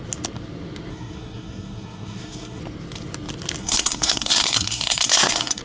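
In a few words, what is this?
card pack wrapper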